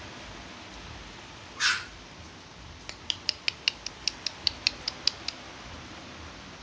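One-month-old Beagle–Shih Tzu cross puppy squeaking. A short breathy squeal comes about two seconds in, then a quick run of about a dozen short, high-pitched squeaks, roughly five a second.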